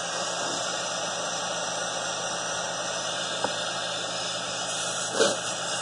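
Handheld butane torch lighter burning with a steady hiss as its jet flame heats the quartz nail of a dab rig toward red hot, with a short louder noise about five seconds in.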